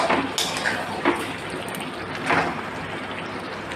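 A spatula scraping and knocking against a metal kadai as chicken pieces in a thick, oily gravy are stirred: about four short scrapes and knocks, over a low steady background hiss.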